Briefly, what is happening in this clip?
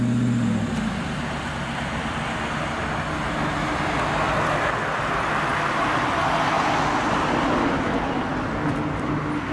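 2002 Ford SVT Lightning pickup with its supercharged 5.4-litre V8 driving past.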